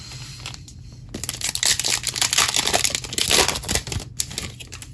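A trading-card pack's wrapper being torn open and crinkled by hand: a dense run of crackling and ripping that starts about a second in, lasts about three seconds with the loudest rips near the middle, then stops.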